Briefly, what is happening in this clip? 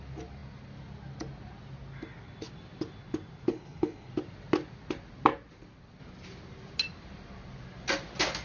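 Piston being tapped down through a ring compressor into the cylinder bore of a Fiat 1.3 Multijet engine block.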